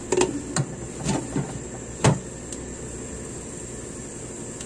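A glass pot lid being set on a cooking pot: a few short clinks and knocks in the first couple of seconds, the loudest a little over two seconds in, then a steady background noise.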